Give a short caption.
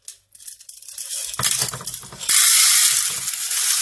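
Whole coffee beans poured from a metal tin into the clear bean hopper of a De'Longhi KG79 burr grinder.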